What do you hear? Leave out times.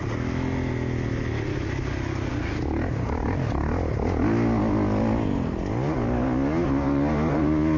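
Motocross dirt bike engine revving hard and dropping back over and over.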